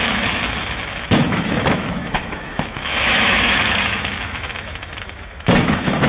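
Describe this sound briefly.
Fireworks display.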